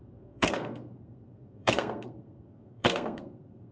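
PTS ZEV 1911 gas blowback airsoft pistol firing on green gas: three sharp shots a little over a second apart, each dying away over about half a second, with a fainter tick a moment after each.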